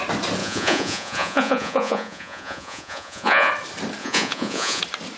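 Golden Retriever puppies playing, giving a few short barks and yips, the loudest about three seconds in, with scuffling paws on a tile floor.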